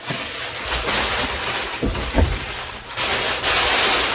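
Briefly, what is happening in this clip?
Sheet of plastic bubble wrap rustling and crinkling as it is handled.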